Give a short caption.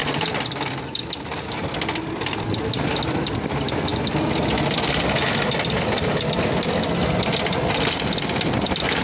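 Steady rushing noise of a vehicle in motion, with wind on the microphone and a faint wavering motor tone under it.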